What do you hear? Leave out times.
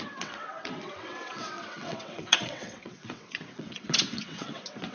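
Scattered knocks and clicks of a handheld phone being carried on the move, with footsteps and faint children's voices in the background.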